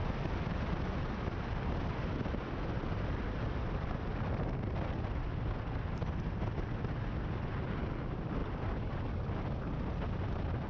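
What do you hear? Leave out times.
Steady rush of wind buffeting the microphone on a moving motorcycle, with the bike's engine and tyre noise underneath at a constant cruising speed.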